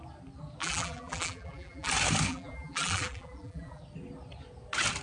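Small electric motors of a toy RC stunt car whirring in short bursts as it is driven in jerks, five times; the longest and loudest about two seconds in.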